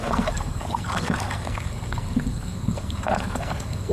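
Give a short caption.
Hands sloshing and splashing in shallow muddy water while groping in the mud for fish, in irregular bursts.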